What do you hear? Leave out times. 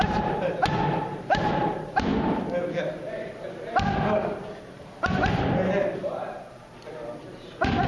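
Boxing gloves striking a trainer's focus mitts in short combinations, about a dozen sharp smacks in groups of one to three, with a voice between the strikes.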